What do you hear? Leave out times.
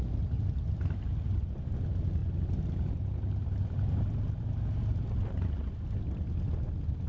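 Motorcycle engines running steadily in a slow-moving pack: the close, low rumble of the camera's own cruiser motorcycle with other bikes around it, holding an even pace without revving.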